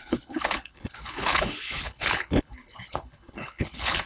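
Thin Bible pages rustling faintly as they are leafed through, in a few short bursts with light clicks of paper against the table.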